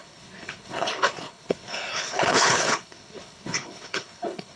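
Handling noises as small items are picked up and moved about: scattered light clicks and knocks, with a louder rustling clatter about two and a half seconds in.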